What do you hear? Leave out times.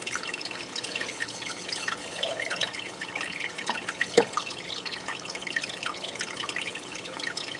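Aquarium aeration bubbling: a steady patter of small drips and pops from bubbles reaching the water surface.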